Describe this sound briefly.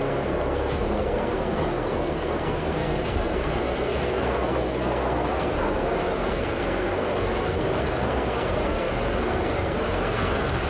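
The four Wright R-3350 18-cylinder radial piston engines of a Lockheed Super Constellation run steadily at taxi power as the airliner rolls along the tarmac, propellers turning.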